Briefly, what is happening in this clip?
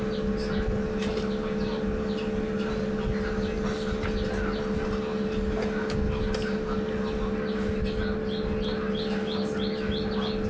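Close-up eating sounds, with chewing and lip smacking and short sharp clicks, over a steady low hum.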